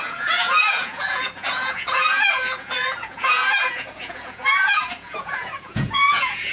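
A mixed poultry flock of hens, turkeys and guinea fowl calling while they peck at food scraps: many short, harsh calls overlap and repeat rapidly. There is a low thump about five and a half seconds in.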